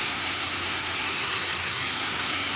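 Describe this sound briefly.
Steady machine hum with an even hiss over it, holding constant throughout.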